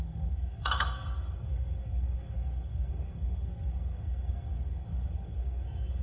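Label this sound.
glass bowl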